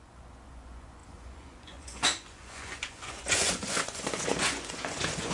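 Handling noise: a sharp click about one and a half seconds in, then a run of irregular rustling, clattering and knocking that lasts until the sound cuts off.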